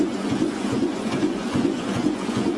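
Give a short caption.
Banknote printing press running, with a steady, rhythmic mechanical clatter as it carries the printed sheets along under its roller arms.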